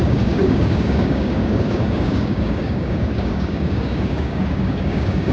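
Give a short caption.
Freight cars of a manifest train rolling past, their steel wheels making a steady rumble on the rails.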